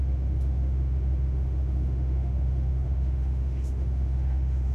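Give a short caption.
Steady low drone of a heavy truck's engine and tyres on a wet motorway, heard from inside the cab, with a few faint clicks now and then.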